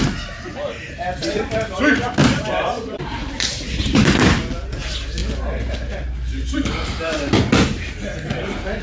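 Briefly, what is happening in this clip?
Thuds and slaps of bodies landing on padded judo mats as partners are swept with de ashi harai and break fall, a scattered series of impacts.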